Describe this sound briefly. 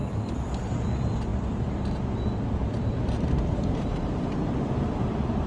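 Steady engine and road noise of a moving car, a continuous low rumble without sharp events.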